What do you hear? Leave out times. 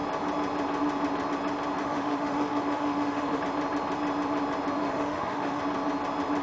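Hotpoint WT960 front-loading washing machine running mid-cycle: a steady mechanical hum with a constant pitch.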